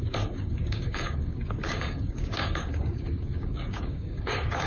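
Kitten's claws scratching and catching on a sisal-rope scratching post: faint, irregular scratchy clicks.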